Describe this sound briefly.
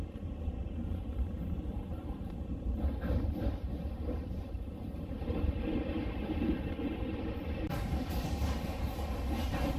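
Train running along the rails, heard from inside a passenger car: a steady low rumble with wheels clacking over the track.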